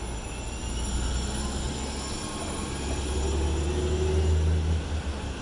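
City transit bus turning past at close range, its engine droning low. The drone swells to its loudest about four seconds in, then drops away.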